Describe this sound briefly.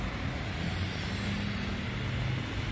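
Vehicle engines idling with a steady low rumble over a constant hiss of wet-road noise.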